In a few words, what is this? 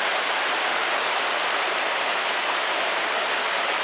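stream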